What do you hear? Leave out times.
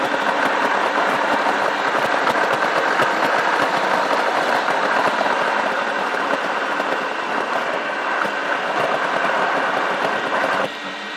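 BMW i3 rolling downhill, heard from inside the cabin.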